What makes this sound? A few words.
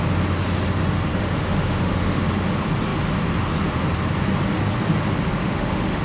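ambient noise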